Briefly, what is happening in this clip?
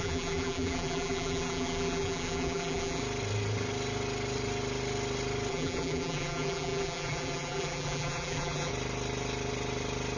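Air-over-hydraulic pump running steadily with a rapid pneumatic chatter, driving the hydraulic ram of a Tubela Model 3 tube bender through a bend in 42.4 mm steel tube.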